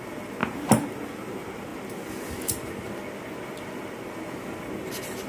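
Scissors cutting a sheet of paper, with a sharp knock about half a second in and a few fainter clicks and snips later, over steady room noise.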